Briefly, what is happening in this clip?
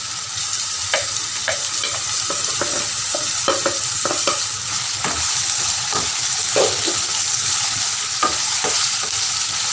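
Chopped vegetables sizzling in oil in a non-stick frying pan, with a spatula scraping and clicking against the pan as they are stirred.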